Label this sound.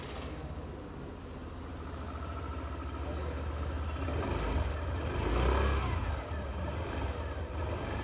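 scooter engine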